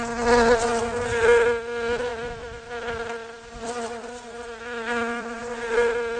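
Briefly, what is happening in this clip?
Insect buzzing.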